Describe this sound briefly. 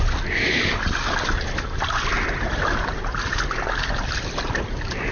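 A llama wading and splashing in a shallow, muddy water trench: water sloshing and dribbling around its legs.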